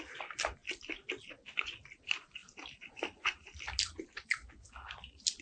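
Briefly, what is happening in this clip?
A person chewing slices of smoked turkey up close, with many soft, irregular wet mouth clicks.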